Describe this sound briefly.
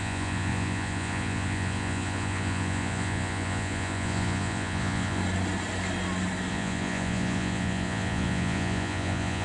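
Kubota DC-70 combine harvester's diesel engine running steadily as the machine cuts rice: a steady low hum that swells and dips a little, under a constant machine noise.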